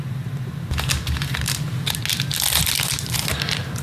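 The crinkly foil wrapper of a Magic: The Gathering draft booster pack being picked up and handled. It gives a run of short crackles and rustles that start about a second in and are loudest shortly before the end.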